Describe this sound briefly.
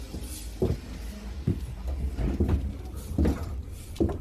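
Inside a Stagecoach double-decker bus: knocks and clicks from boarding and handling the phone.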